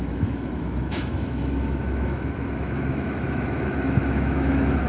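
Hino FM1J truck's diesel engine running as the truck approaches, a steady drone that grows slowly louder, with a short hiss about a second in.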